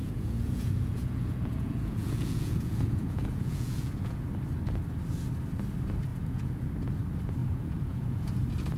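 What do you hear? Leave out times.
Steady engine and tyre rumble of a moving car, heard from inside its cabin.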